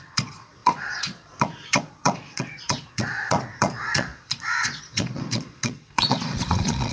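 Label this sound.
mortar and pestle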